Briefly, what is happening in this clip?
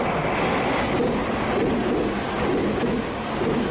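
Tokyu Den-en-toshi Line train passing through a station at speed without stopping: a loud rush of the cars with a rhythmic clatter of wheels over the rail joints.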